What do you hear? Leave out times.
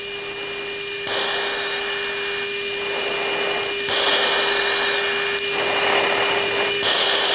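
Military aircraft radio and intercom audio with no one talking: a steady hum.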